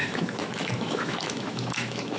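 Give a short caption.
Two people chewing and biting into gobi parathas (cauliflower-stuffed flatbreads) close to the microphone, with many irregular sharp clicks throughout, among them spoons tapping small bowls of curd.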